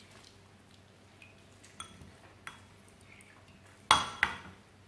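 Citrus half being hand-squeezed on a plastic reamer over a glass bowl: a few faint clicks, then two sharp clinks a third of a second apart about four seconds in, plastic juicer knocking against the glass bowl.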